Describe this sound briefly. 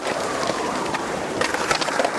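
Skateboard wheels rolling over asphalt, a steady rolling noise from a group of skaters cruising, with a few sharp clacks breaking in.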